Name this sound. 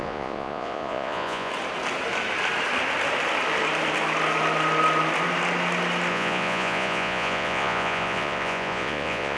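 crowd murmur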